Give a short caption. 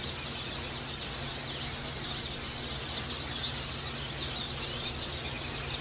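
Caged white-eye (pleci) calling.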